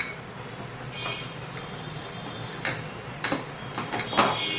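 Plastic spice jars clicking and knocking against their plastic rack as they are handled and pulled out of their holders: several separate sharp clicks, the loudest about a second before the end.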